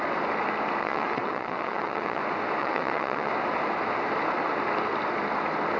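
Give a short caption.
Steady rushing noise, like surf or wind.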